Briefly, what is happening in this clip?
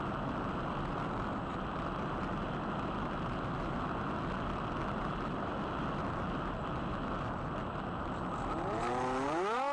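Hawk Sky RC plane's electric motor whining at part throttle, with small shifts in pitch.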